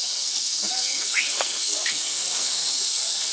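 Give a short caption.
Steady high-pitched hiss of insects in the trees.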